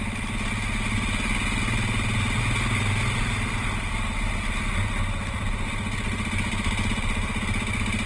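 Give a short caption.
Motorcycle engine running at a steady pace while riding, heard from a camera mounted on the bike.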